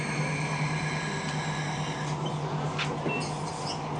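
Passenger train running, heard from inside the carriage: a steady low hum and rolling noise, with a high-pitched whine that stops a little over halfway through. A sharp click comes near the end.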